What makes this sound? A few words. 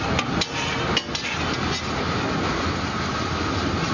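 spatula on griddle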